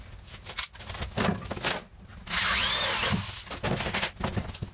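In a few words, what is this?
cordless drill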